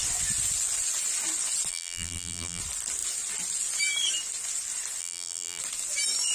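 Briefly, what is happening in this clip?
Chopped onions sizzling in hot mustard oil in an aluminium kadai, stirred with a spatula scraping the pan.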